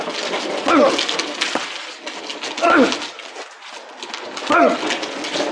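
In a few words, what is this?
dog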